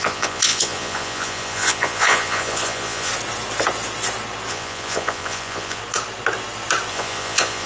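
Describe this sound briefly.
Hand screwdriver turning the 10-32 cover screws of a Fispa SUP150 mechanical fuel pump, drawing them down evenly: irregular sharp clicks and ticks as the blade seats in the screw slots and the screws turn.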